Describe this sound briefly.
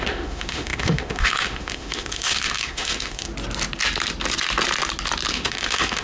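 Plastic cello-pack wrappers of trading cards being torn open and crinkled by hand, in irregular crackles and rustles.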